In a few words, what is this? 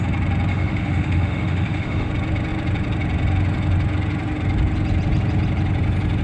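engine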